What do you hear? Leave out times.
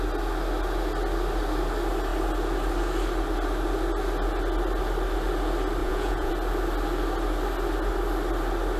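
Airbrush spraying paint in a steady, continuous hiss, with a low hum underneath.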